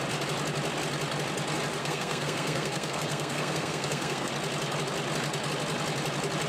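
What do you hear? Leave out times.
Mitsubishi A6M Zero's radial engine running at idle after start-up, a steady, uneven rumble.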